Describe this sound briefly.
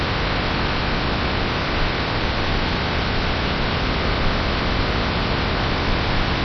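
Steady hiss and hum of the audio line with no one speaking, with faint irregular clicks and crackles scattered through it.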